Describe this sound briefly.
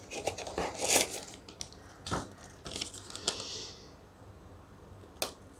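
Power bank packaging being handled.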